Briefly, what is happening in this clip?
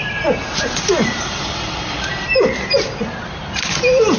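A dog whimpering: a dozen or so short, quiet whines, each falling in pitch, coming in irregular runs with short gaps.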